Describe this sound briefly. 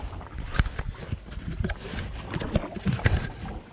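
Spinning fishing reel being cranked, a ratcheting whir.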